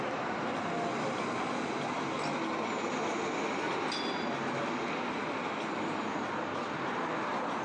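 Steady city street traffic noise from passing cars, with a couple of brief high clinks.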